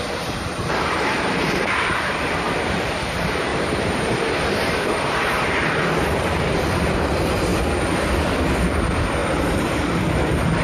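Steady rush and low rumble of jet aircraft engines, the hiss swelling briefly a few times.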